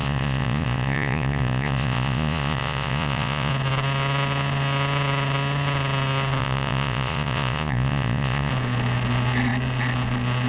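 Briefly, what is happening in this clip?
Snowmobile engine running at a steady pitch.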